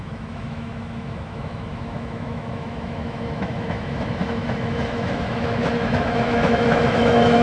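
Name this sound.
freight train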